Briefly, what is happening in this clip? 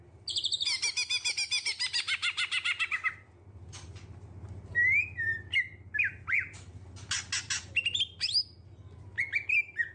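Green leafbird (cucak ijo) singing hard and without pause: a fast stream of varied chirps, whistles, trills and sharp clicks, broken by longer harsh, buzzy phrases, packed with calls mimicked from other birds.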